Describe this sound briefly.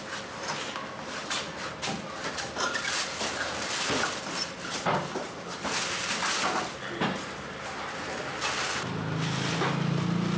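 Coconuts being chopped with a knife: repeated sharp knocks at uneven intervals, with market chatter behind.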